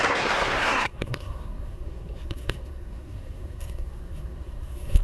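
Applause that cuts off suddenly about a second in, followed by faint scattered clicks and scratchy rustles close to the microphone, with a soft thump near the end.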